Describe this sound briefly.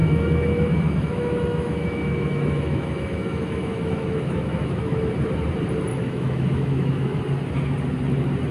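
City bus running, heard from inside the passenger cabin.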